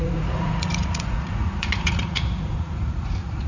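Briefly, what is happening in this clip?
Small metal clicks and clinks of drum brake shoes, return springs and adjuster parts being handled and fitted together by hand: scattered single clicks.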